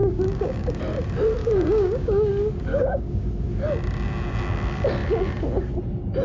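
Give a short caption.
A child whimpering and crying softly in broken, wavering phrases whose pitch slides up and down, over a low steady drone.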